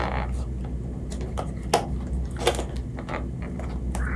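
Fingers picking and scratching at the sealing sticker on a cardboard product box, which is not coming off easily: faint scattered clicks and taps with a short scrape at the start.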